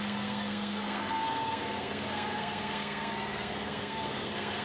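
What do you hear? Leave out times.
A fishing boat's engine running steadily at a constant speed.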